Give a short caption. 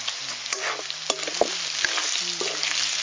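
Buffalo meat curry frying and sizzling in a pan, stirred with a utensil that scrapes and clicks against the pan many times.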